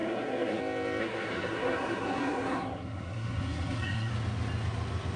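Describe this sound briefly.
A Canadian National diesel freight train, led by a GE ES44AC, sounds its horn at the grade crossing.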